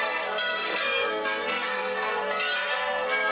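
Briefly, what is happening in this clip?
Electrically swung church bells of a five-bell ring in A (La3) swinging together. Their clappers strike in a dense, unbroken peal of overlapping ringing tones.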